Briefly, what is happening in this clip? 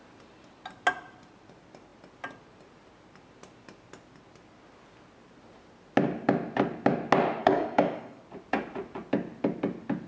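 Electric espresso grinder running, grinding beans into a portafilter.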